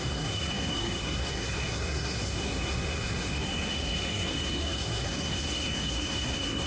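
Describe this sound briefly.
Antonov An-124-100's four Progress D-18T turbofan engines running at taxi power as the freighter rolls slowly past: a steady rush of jet noise with a high whine.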